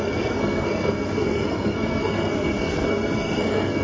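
The An-124 Ruslan's four Progress D-18T turbofans running at taxi power, heard from inside the cockpit: a steady, unbroken rumble and hiss with a couple of thin, steady high tones over it.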